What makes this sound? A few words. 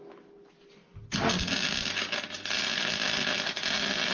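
welder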